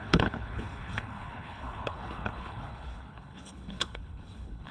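Motorcycle passenger seat being fitted back onto the tail section: a sharp knock about half a second in, a few light clicks, then another sharp click about four seconds in as the seat is pressed down into place.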